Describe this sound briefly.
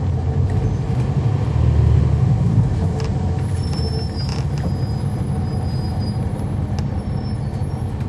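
On board a 2011 NABI 40-SFW transit bus under way: its Cummins ISL9 inline-six diesel runs with a steady low rumble and a faint whine from the ZF Ecolife 6AP-1400B automatic transmission. A few faint high-pitched squeaks come and go.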